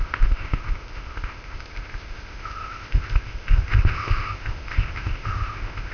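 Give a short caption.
Mountain bike descending a rough, rocky dirt singletrack, the bike and camera rattling and jolting over stones in irregular knocks, with wind across the microphone.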